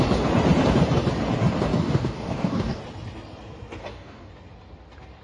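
JR Shikoku 2700 series diesel train passing close by, its wheels clattering over the rail joints. It is loud for about three seconds, then drops away sharply and fades as the train moves off.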